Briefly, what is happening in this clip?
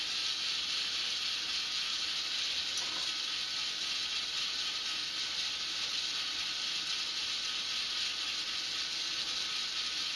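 Motorized K'nex ball machine running steadily: its small motor, gears and chain lift make a constant mechanical whir, broken by a few short sharp clicks.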